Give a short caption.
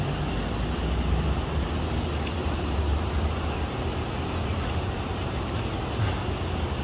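Steady low rumble of distant city road traffic.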